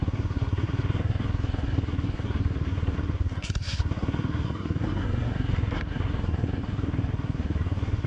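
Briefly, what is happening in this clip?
ATV engine running steadily under way.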